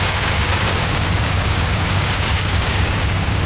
Fatouville-Grestain, France - Reeds
Wind in the reeds, in front of the Seine river. The discreet bird is a Eurasian reed warbler.
Berville-sur-Mer, France